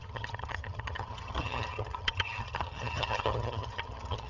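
Mountain bike clattering over rocky singletrack: many short knocks and rattles from tyres and bike on rock, over a steady low rumble of wind and vibration on the camera's microphone.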